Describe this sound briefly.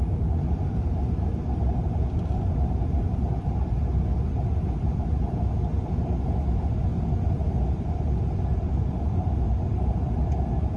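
Steady rumble of engines and airflow heard inside an airliner's cabin on final approach, low over the sea just before landing.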